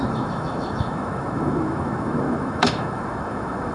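A single sharp snap or click about three seconds in, over a steady low background rumble; a bird twitters faintly in the first second.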